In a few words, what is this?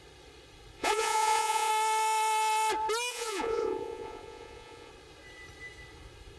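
horn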